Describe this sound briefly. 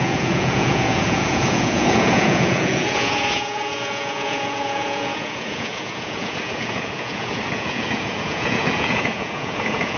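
Electric locomotive passing close by.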